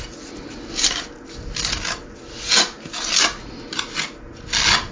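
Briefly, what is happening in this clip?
Steel putty knives scraping and working thinset mortar: a run of short scrapes, one after another, with two longer scraping passes and a sharp knock.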